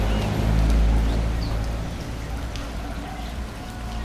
São Félix, Bahia, Brazil - De baixo da Ponte Dom Pedro I
Gravei este áudio numa manhã embaixo da ponte de metal que liga Cachoeira a São Félix, capitação entre a ponte e o rio.
Gravado com o gravador Tascam D40
por Ulisses Arthur
Atividade da disciplina de Sonorização, ministrada pela professora Marina Mapurunga, do curso de cinema e audiovisual da Universidade Federal do Recôncavo da Bahia (UFRB).